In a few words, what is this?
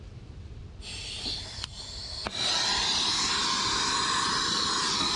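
torch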